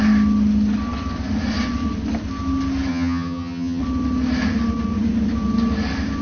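Concrete mixer truck's engine running at a steady low rumble while its backup alarm beeps evenly, a short high beep about every three quarters of a second.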